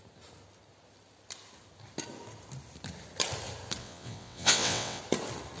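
Badminton rackets hitting a shuttlecock in a fast rally: several sharp hits roughly a second apart, the loudest two near the end, each echoing briefly in a large hall.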